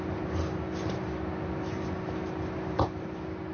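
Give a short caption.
Hands slapping against each other or the body during signing.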